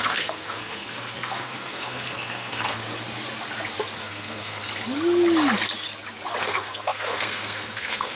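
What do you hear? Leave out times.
Shallow stream water splashing and trickling as hands grope through it and feet wade, the splashes coming in irregular bursts over a steady trickle.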